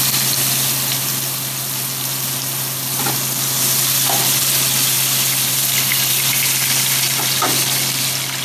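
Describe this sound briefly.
Branzino fillets frying in butter in a hot nonstick pan.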